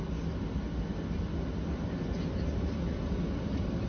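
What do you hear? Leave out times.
Boeing 737-800 cabin noise while taxiing, heard from a seat beside the wing: the CFM56-7B engines at idle and the rolling airframe give a steady low rumble.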